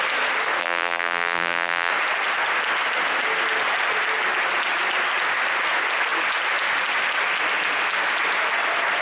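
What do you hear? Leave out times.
Concert audience applauding, a steady, sustained clapping.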